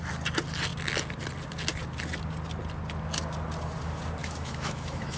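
Undersized nitrile gloves being pulled and stretched onto a hand: a run of small crackles, snaps and rubbery scrapes over a steady low hum.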